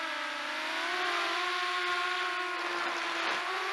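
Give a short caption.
Walkera Runner 250 racing quadcopter's brushless motors and propellers whining in flight, the pitch rising and falling with the throttle.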